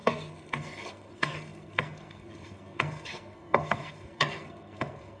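Spatula stirring meat and spice paste in a non-stick frying pan: irregular sharp taps and scrapes against the pan, about two a second, with frying underneath.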